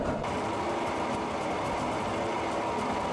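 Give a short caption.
DKW Munga's one-litre three-cylinder two-stroke engine starting cold.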